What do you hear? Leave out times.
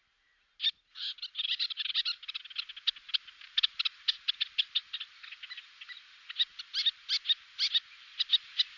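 Little terns calling: fast, dense runs of short, sharp high calls.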